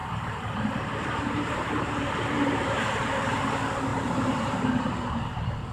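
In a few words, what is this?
locomotive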